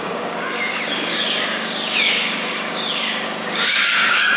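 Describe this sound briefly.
High-pitched animal calls: a run of short falling cries.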